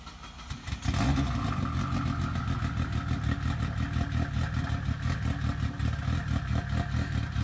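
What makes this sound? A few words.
car engine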